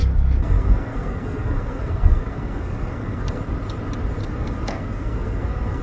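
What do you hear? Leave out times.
Road and engine rumble of a moving car, heard from inside the cabin through a dashcam's microphone, with a few faint knocks and ticks.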